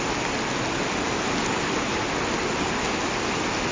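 Steady rushing of a river in flood, its fast brown water in full spate.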